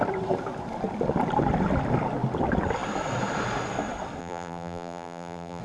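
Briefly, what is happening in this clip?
Underwater scuba breathing heard through a camera housing.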